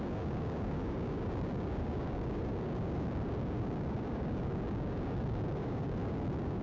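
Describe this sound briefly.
Steady rush of wind over an action camera's microphone on a sport motorcycle riding at speed, mixed with the bike's running and road noise; it stays even with no revving or gear changes.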